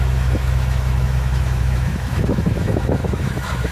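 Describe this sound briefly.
Tractor engine running steadily with a low hum while it pulls a Kongskilde Vibro Crop row-crop cultivator through soil.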